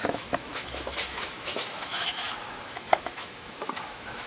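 Scattered light metallic clicks and scrapes from handling a piston and a ratchet-tightened ring compressor over an engine block's cylinder bore, with a sharper click about three seconds in.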